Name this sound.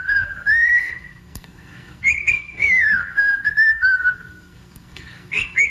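whistling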